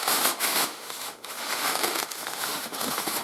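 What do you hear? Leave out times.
Brown kraft packing paper crumpling and crinkling as hands unwrap an item from it, with many sharp crackles.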